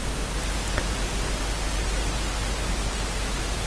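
Steady hiss and low hum of the recording microphone and room, with a faint click about a second in.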